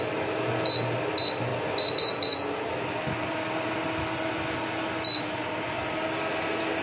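Imarflex IDX-1650S induction cooker's touch panel beeping as its buttons are pressed: seven short high beeps, six in quick succession at the start and one more about four and a half seconds in. A steady hum from the running cooker runs beneath them and stops abruptly about six and a half seconds in.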